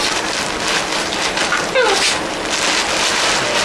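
An eight-week-old puppy and a small dog play-wrestling on a fleece dog bed: scuffling and pawing, with one short falling whine from one of the dogs about two seconds in.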